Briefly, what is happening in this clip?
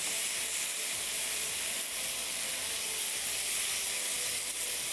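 Thin strips of undercut sizzling steadily in hot oil in a nonstick wok while being stirred with a silicone spatula.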